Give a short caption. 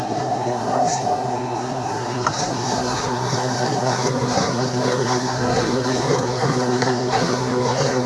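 Engine of a drain-cleaning machine running steadily at one constant speed, an even drone that does not change.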